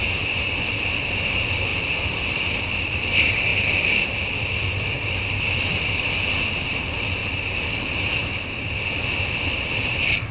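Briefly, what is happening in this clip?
Wind rushing over the microphone and water hissing past a racing kiteboard at speed, with a steady high-pitched whine that swells briefly a few times.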